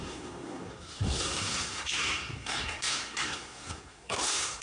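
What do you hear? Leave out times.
Curved drywall trowel scraping wet joint compound along a butt joint on a plasterboard ceiling: a series of uneven scraping strokes with small clacks.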